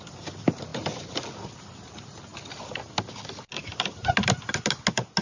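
Split bamboo strips clicking and knocking against each other and against the bamboo stakes as a round bamboo trap is woven by hand. Faint scattered ticks at first, then, about two-thirds in, a quick run of sharp clicks and rattles lasting about a second and a half.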